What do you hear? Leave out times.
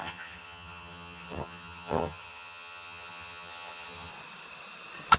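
Camp cooking: scattered light knocks and clicks of metal utensils and pans.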